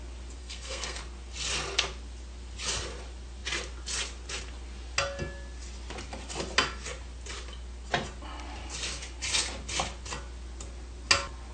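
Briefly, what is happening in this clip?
Silicone spatula scraping a thick cream cheese mixture off a stand mixer's flat beater and the sides of a stainless steel bowl.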